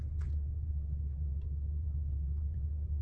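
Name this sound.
plastic bag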